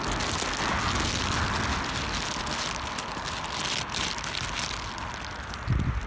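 Irregular rustling and crackling in spells, with a short low thump near the end.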